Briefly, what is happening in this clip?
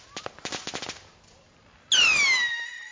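Sky rockets going off: a quick run of sharp cracks and pops.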